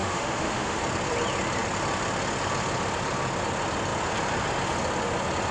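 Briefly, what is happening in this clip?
Heavy tow truck engine running steadily, with a faint repeated beep sounding on and off.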